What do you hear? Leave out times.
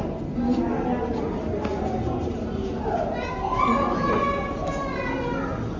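Children's voices, talking and calling out in the background.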